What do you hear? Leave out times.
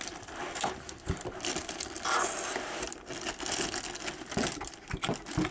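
Cardboard box and plastic packaging being handled.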